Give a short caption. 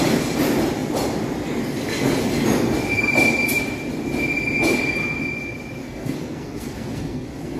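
London Underground Bakerloo line 1972 Stock train running over the points of a crossover in a tube tunnel: a steady heavy wheel rumble, with rapid clicks as the wheels cross the rail joints and frogs.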